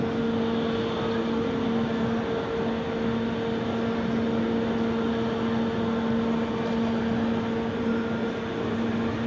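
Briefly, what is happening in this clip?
Steady mechanical hum over an even rushing noise.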